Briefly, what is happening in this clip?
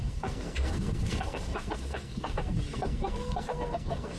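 Chickens clucking: many short clucks in quick succession.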